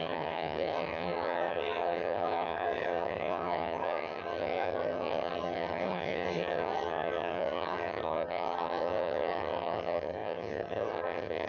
A normal dollar slice night at the liberty street tavern